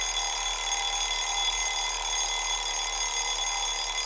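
Alarm clock ringing continuously at an even level, a bright steady sound made of several fixed high tones.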